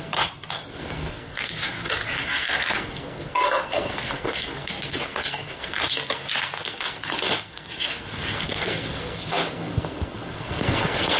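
Irregular crackling and rustling of the packaging of new spade bits being torn open and handled, with scattered clicks and taps as the bits are handled and fitted into the impact drivers' hex chucks.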